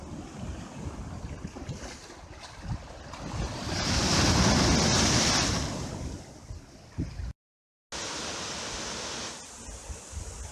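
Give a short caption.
Sea waves breaking over rocks at the shoreline, two big surges swelling and washing back. After a short gap, the steady rush of a small waterfall splashing into a pool.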